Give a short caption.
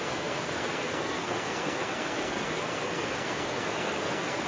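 Steady rush of a rocky river flowing over boulders.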